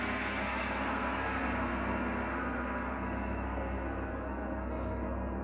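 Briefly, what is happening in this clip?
Large hanging gong ringing on after a strike: a dense wash of many overlapping tones, its high overtones slowly fading while the low hum holds steady.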